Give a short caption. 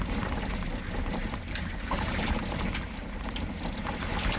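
Jeep Wrangler engine running steadily at low speed as it drives a muddy forest track, with the tyres splashing through mud and many irregular knocks and rattles over the rough ground.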